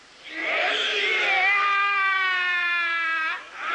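A long, drawn-out kiai shout from Jikishinkage-ryu Hojo kata practice, held for about three seconds on a steady, slightly falling pitch before breaking off, and a second shout starting near the end.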